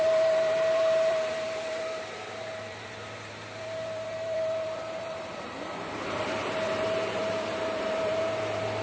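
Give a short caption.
Four-sided planer/moulder running, its spindle motors giving a steady whine over a low hum.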